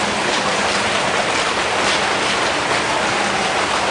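Nitric acid fizzing as it reacts with metal: a steady hiss with faint crackles, and a faint low hum underneath.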